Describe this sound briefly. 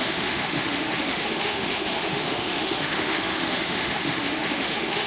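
A small open wood fire burning with a steady hiss and faint small crackles as a whole chicken is held in the flames to singe it.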